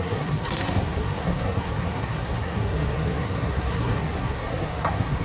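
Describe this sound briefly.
Steady low rumble of kitchen machinery noise.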